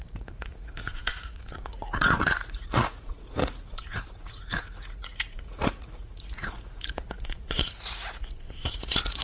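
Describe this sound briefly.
Hollow ice being bitten and chewed.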